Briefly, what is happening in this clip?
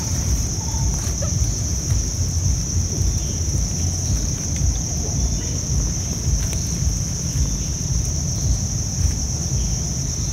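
Steady high-pitched drone of forest insects, unbroken throughout, over a low steady rumble.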